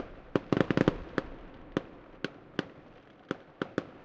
New year fireworks
explosion, firework